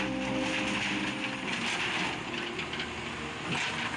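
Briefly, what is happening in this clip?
A brick-and-wood house being knocked down by an excavator: wood cracking and splintering as debris crashes down in repeated surges.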